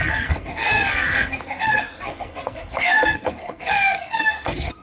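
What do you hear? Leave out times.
Chickens clucking.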